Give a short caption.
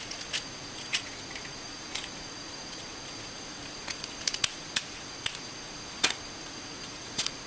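Irregular clicks and snaps of a small plastic Transformers Universe Hound figure being transformed by hand, its joints and parts shifting and locking into place, over a faint steady hum.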